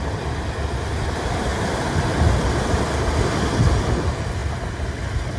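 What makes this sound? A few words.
waves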